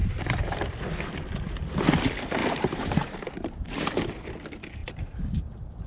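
Rummaging through building-site debris in a skip: scrap pieces scraping and knocking together in irregular bursts, the busiest about two to three seconds in and again around four seconds.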